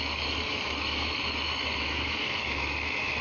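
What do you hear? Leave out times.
Track machinery running with a steady engine drone and a high whine.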